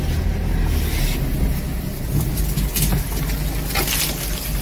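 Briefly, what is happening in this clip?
Pickup truck engine running with a steady low drone heard inside the cab as it moves slowly along an overgrown track, with a few short clicks and knocks.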